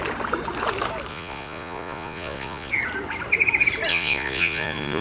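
Birds chirping and calling, many short rising and falling notes, with a rapid trill about three seconds in, over a steady low hum.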